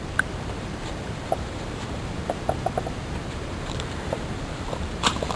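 Handling noise from a handheld camera moving through forest undergrowth: a sharp click at the start, then faint hiss with scattered small ticks and snaps, a quick run of them around the middle and a louder one near the end.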